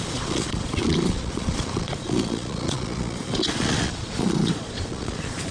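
Domestic tabby cat purring softly while being stroked, the purr swelling in low pulses about once a second with each breath. A few faint clicks, the sharpest about three and a half seconds in.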